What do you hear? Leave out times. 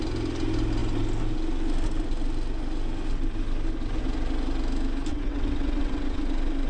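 John Deere tractor's diesel engine running steadily, heard from inside the cab.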